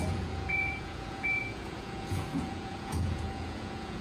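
Amada RG-35S hydraulic press brake running, its 3 hp pump motor giving a steady hum. Three short high beeps come in the first two seconds, and a few thumps follow, the loudest about three seconds in.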